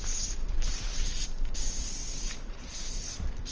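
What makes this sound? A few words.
cockroach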